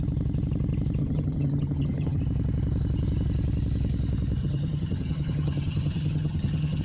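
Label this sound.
motorcycle engine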